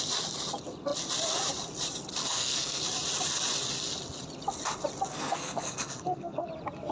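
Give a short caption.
Plastic bags crinkling and rustling in bursts as feed bags are opened and handled, with a few sharp clicks. Hens cluck now and then.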